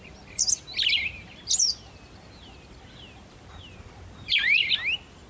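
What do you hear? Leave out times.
A bird chirping.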